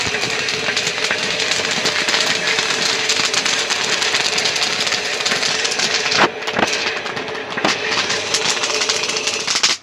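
Kettle corn being stirred with a wooden paddle in a large hot kettle, heard as a steady rushing, hissing din with scattered crackles. A few sharper knocks come about six and a half and seven and a half seconds in.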